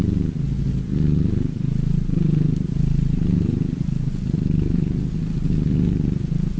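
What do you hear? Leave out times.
Domestic cat purring: a steady low rumble with a gentle, regular pulse.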